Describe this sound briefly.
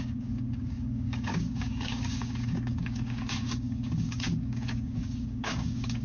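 Plastic shrink wrap and packaging of a trading-card box crinkling and tearing in scattered short bursts as it is opened by hand.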